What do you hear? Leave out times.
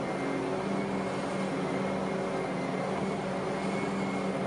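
Bobcat S650 skid-steer loader's diesel engine running steadily with a constant pitch as the machine drives carrying a bin.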